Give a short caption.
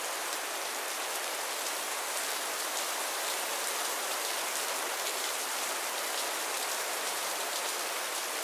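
Heavy rain falling in a steady, even hiss that doesn't let up.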